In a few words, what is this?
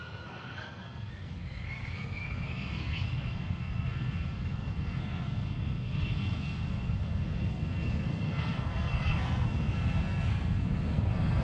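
jet engine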